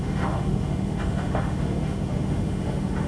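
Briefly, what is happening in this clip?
A fishing boat's engine running at a steady idle, a constant low hum, with a few faint knocks and clatters on board over it.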